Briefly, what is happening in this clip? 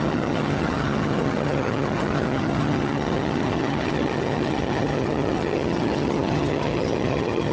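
Amtrak passenger cars rolling past as the train pulls out.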